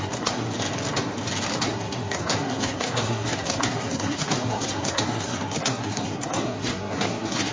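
Stainless-steel chicken cube-cutting machine running: a steady motor hum under a dense, uneven rattle of clicks and knocks from its moving roller chains and cutting parts.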